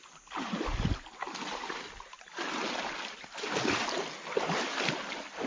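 Water splashing and sloshing in an uneven run of small splashes, with a low thump about a second in.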